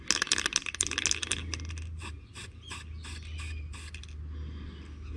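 Aerosol spray paint can being shaken, its mixing ball rattling rapidly, then short hisses of spray as the paint goes on.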